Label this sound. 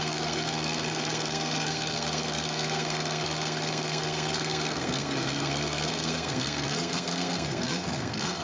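diesel engine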